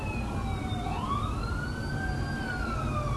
sound-Sirens from inside apartment
Recording of ambulance/police sirens in Washington DC (from inside an apartment)
rescue, police, ambulance, siren, emergency, sirens